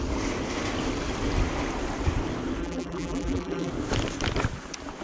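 Mountain bike tyres rolling over a steel grating bridge deck, a steady buzzing hum, with a few sharp clatters as the bike comes off the end of the grating about four and a half seconds in.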